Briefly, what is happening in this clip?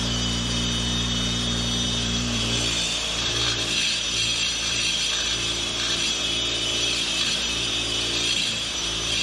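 Bench grinder motor running with a steady hum while a carbide-tipped stump grinder tooth (Rayco 1100 series Green Tooth) is held against the spinning wheel, a continuous grinding hiss over the hum.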